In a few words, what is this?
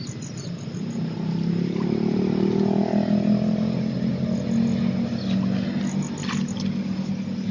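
cricket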